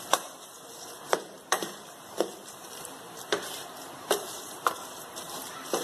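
A wooden spatula knocks against a non-stick cooking pot about eight times, at an uneven pace, as it beats and mashes a thick mixture of boiled meat and lentils. This is the mashing stage of making shami kabab, which blends the meat and lentils into one paste.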